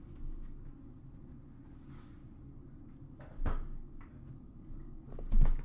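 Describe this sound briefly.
Hockey card hobby box being torn open and its foil-wrapped packs handled, crinkling and rustling.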